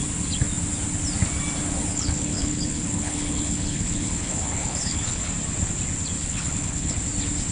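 Outdoor ambience: a steady, high-pitched insect drone with many short, falling bird chirps scattered through it, over a low rumble.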